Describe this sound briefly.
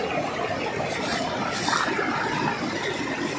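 Shallow rocky stream running over stones.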